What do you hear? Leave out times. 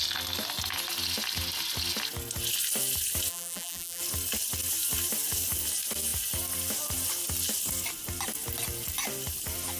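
Ground meat frying in hot oil in a tiny iron wok.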